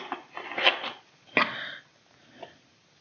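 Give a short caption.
Card decks being set down into a cardboard game box.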